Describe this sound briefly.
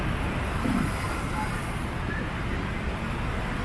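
Steady city street traffic noise.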